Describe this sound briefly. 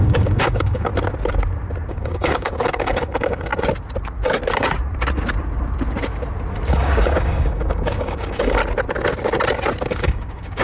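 Small hard objects being handled on a workbench: scattered sharp clicks and taps at irregular intervals, with some light scraping.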